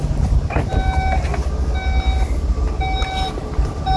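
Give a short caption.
SEAT Tarraco's powered tailgate opening.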